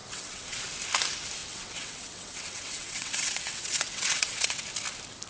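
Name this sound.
plastic wrap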